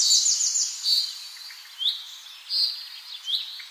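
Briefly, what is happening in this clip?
A chorus of songbirds singing together, a dense and continuous run of high chirps and rapid trills.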